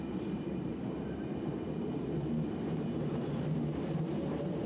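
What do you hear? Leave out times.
An electric train pulls away from the platform. Its motors whine, rising in pitch as it gathers speed, and its wheels clatter over the rail joints.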